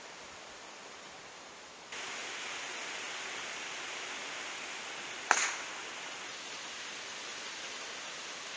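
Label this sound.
golf club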